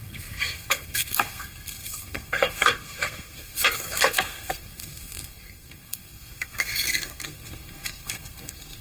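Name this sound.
kitchen utensils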